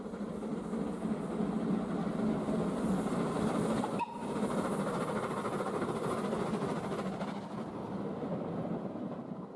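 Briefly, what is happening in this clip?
Steam locomotive hauling a train of passenger coaches past on the track.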